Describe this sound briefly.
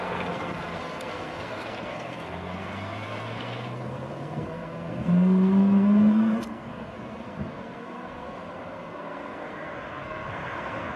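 Ferrari 458 and other supercar engines accelerating past, the revs rising and falling as the cars pull away.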